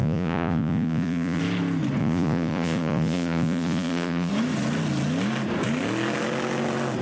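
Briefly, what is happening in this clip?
Mega truck engine running hard through a race course, revving up and down over and over as the throttle is worked.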